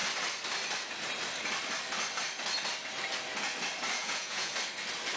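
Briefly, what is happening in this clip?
Freight cars of a Union Pacific manifest train rolling past: a steady, loud rumble and clatter of steel wheels on rail, with a stream of clicks as wheels cross rail joints.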